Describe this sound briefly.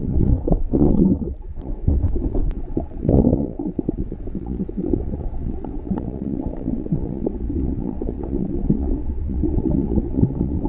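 Muffled underwater rumbling and gurgling of moving water picked up by a camera held underwater, swelling and dipping unevenly.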